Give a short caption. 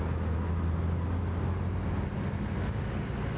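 Heavy diesel lorries and cars passing close by on a main road: a loud, steady low engine drone with tyre and road noise as one truck follows another.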